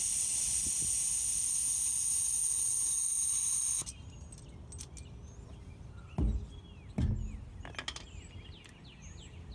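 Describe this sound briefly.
Air hissing out of a horse-trailer tyre's valve stem through a deflation chuck as the tyre is aired down from its 65 psi toward 30 psi.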